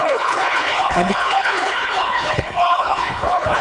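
Shouted voices from around the cage over a few dull thuds of two fighters grappling and striking on the canvas mat.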